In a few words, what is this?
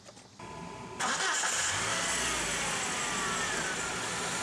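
car engine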